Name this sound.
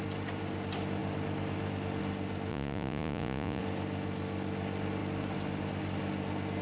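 ice resurfacer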